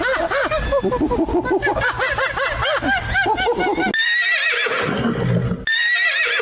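A gibbon giving a fast run of rising-and-falling whooping calls. About three and a half seconds in it cuts abruptly to a horse whinnying twice.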